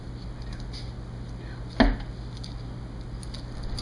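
Blunt dollar-store scissors snipping through folded thin paper: a few faint cuts and one sharper snip about two seconds in.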